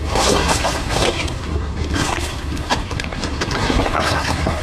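Irregular splashing of a hooked zander thrashing at the water's surface in the shallows as it is brought to a landing net, in several separate bursts.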